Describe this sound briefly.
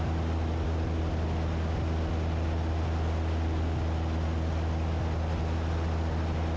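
Cessna 172's piston engine and propeller running steadily in flight, a constant low drone with a steady hum.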